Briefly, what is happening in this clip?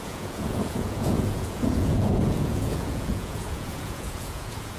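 Rain falling steadily with thunder.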